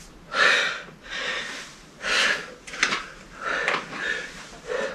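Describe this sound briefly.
A person breathing hard.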